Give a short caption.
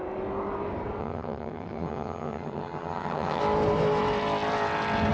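Race car engines at high revs lapping a circuit, their pitch climbing through each gear and dropping sharply at every upshift, with several cars heard overlapping as they pass.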